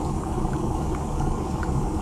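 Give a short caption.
Drip-fed waste oil burner running: a steady rumble of the oil burning in its pot.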